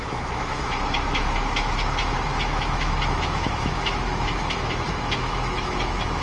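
A garbage dump truck's diesel engine idles with a low rumble. Over it runs a series of quick light ticks, about five a second, and the rumble drops away near the end.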